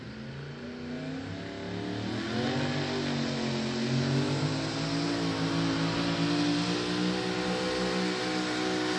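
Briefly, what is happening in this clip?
Multi-engine heavy modified pulling tractor at full throttle under load.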